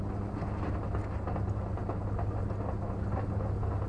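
Anchor windlass paying out chain to lower the anchor: a steady low motor hum with the chain rattling continuously over the gypsy and bow roller.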